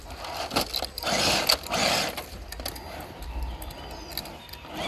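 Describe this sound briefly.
Electric motors and geared drivetrains of radio-controlled scale crawlers whirring in short bursts of throttle, stopping and starting several times.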